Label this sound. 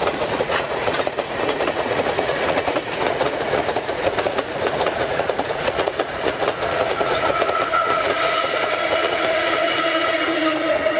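steam train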